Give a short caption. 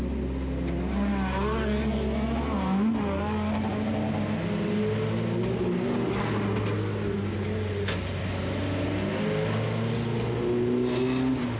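Race car engine heard from inside the car, running hard on track, its pitch stepping up and down to new steady levels several times as the throttle and gears change.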